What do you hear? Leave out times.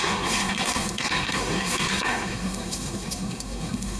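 Hands rolling and patting soft chocolate chip cookie dough into small balls on a floured wooden board.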